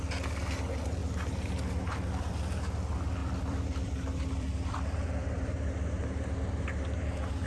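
Pickup truck engine idling steadily, a low even rumble with a few faint clicks over it.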